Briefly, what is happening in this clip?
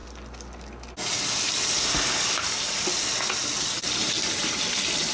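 Kitchen tap running hard into a stainless steel sink while raw pork is rinsed under it by hand, with small splashes and clicks.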